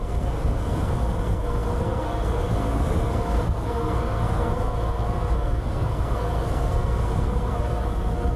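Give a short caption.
BMW R1200 GSA boxer-twin engine running steadily at freeway speed under heavy low wind rumble on the microphone.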